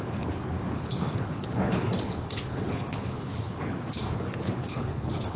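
Scattered small metallic clicks and light rattles as a clutch cable end and its fittings are worked by hand into place on an ATV's clutch cover, over a steady low hum.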